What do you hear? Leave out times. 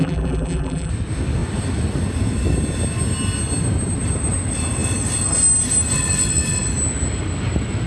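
Double-stack intermodal container train rolling past: a steady rumble of wheels on rail.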